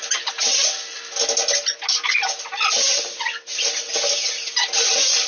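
Steel ceiling furring being handled and fitted overhead: a string of short metallic clinks and rasping scrapes, some lasting about half a second, over a faint steady hum.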